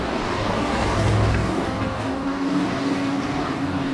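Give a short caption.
Audi RS6 C7 Performance's twin-turbo 4.0 V8 accelerating in several pulls, its engine note climbing in pitch and falling away between them.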